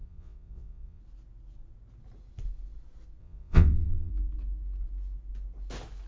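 A single dull thunk about three and a half seconds in, over a low steady hum, with a few faint clicks before it and a brief rustle near the end.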